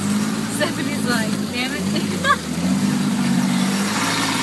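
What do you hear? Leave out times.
Off-road vehicle engine running at low trail speed, its revs rising and falling several times with the throttle, heard from inside the cab.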